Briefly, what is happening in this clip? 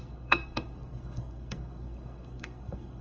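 Wooden chopsticks stirring oysters in egg and flour batter in a ceramic bowl, clicking and tapping against the bowl at irregular intervals, a few taps louder than the rest.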